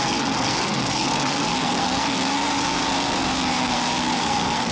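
Mini rod pulling tractor's engine idling loudly and steadily, stopped at the end of its pull.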